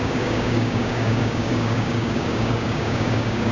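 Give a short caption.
SEPTA Regional Rail electric trains: a steady electrical hum of several low tones over a rumble, as one train pulls out along the platform.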